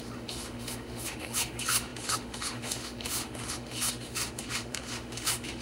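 A young goat kid chewing a crunchy piece of food, with quick faint crunches at about three a second over a low steady room hum.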